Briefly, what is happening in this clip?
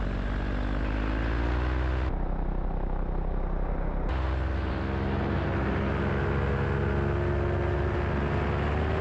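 Paramotor engine and propeller running in flight.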